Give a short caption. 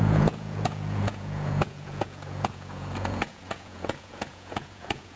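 Maltese ground fireworks (nar tal-art) going off.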